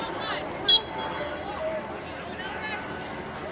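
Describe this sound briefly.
Distant shouts and calls of players and spectators across an open soccer field.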